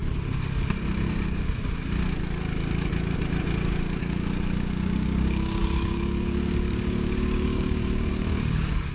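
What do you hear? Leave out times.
Go-kart engine running hard on track.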